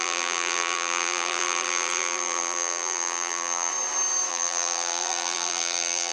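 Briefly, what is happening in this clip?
Electric radio-controlled Align T-Rex 500 helicopter hovering and landing.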